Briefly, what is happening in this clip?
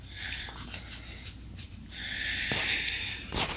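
Two dogs play-wrestling and mouthing each other: quiet breathy huffs.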